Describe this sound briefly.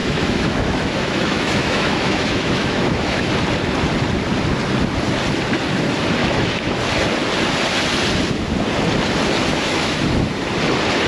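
Strong wind buffeting the microphone on a sailing yacht in rough, confused seas.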